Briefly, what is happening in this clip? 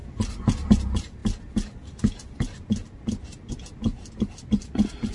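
Small paintbrush dabbing and scrubbing sealer into the stamped grooves of an air-dry clay spoon rest.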